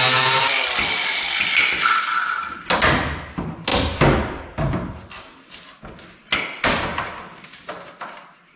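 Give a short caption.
Handheld electric power tool cutting fiberglass.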